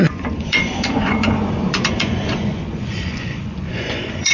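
Scattered metallic clicks and clinks of a wrench and loose metal parts being handled at a shock bolt, a few separate clicks rather than a steady ratchet rhythm, with a sharper click near the end.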